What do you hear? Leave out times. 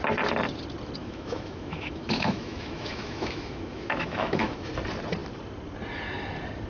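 Hand tools handled and worked on a sheet of OSB.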